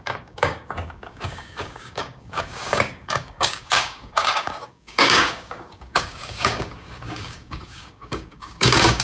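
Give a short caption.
MSI GL75 laptop's plastic bottom cover being pried off: irregular clicks and snaps as its retaining clips let go, with rattles of the case being handled.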